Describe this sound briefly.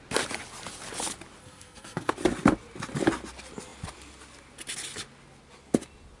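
Cardboard box and plastic packaging being handled.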